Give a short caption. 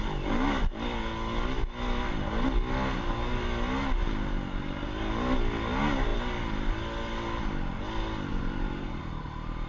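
Dirt bike engine revving up and down over and over as it is ridden.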